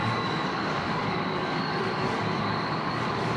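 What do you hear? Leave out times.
HO-scale model diesel locomotives running past on the layout track: a steady whir of motors and wheels on the rails, with a faint steady high whine.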